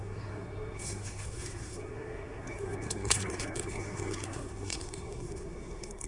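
Dry eggshells crushed between the fingers and dropped onto potting soil: scattered crackles and clicks, with one sharp crack about three seconds in, over a steady low hum.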